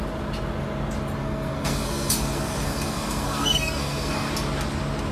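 Scania N280UD bus's biogas engine idling steadily, heard from inside the passenger cabin, with a few faint clicks and a short high tone about three and a half seconds in.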